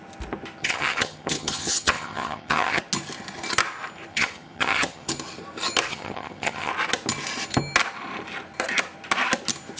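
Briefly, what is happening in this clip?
A fingerboard clacking and rolling on a tabletop and a metal rail: a run of sharp, irregular clacks as the tail pops and the trucks land and grind.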